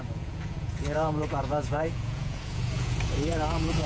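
Men's voices talking over a steady low rumble of street traffic.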